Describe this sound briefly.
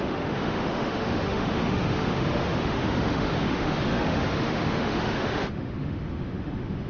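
Ocean surf breaking in a steady roar, mixed with wind on the microphone.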